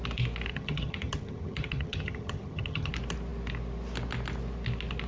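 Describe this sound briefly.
Slow, steady typing on a Gerald65 mechanical keyboard with an acrylic plate and case and lubed Tecsee Blue Velvet linear switches, sitting directly on a bare desk: a continuous, uneven run of keystroke clacks.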